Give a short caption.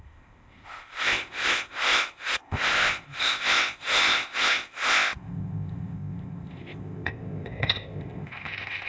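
A cordless impact wrench runs the lug nuts onto a refitted car wheel.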